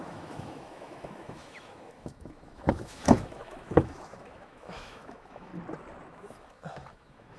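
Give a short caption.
Kayak being paddled through shallow water.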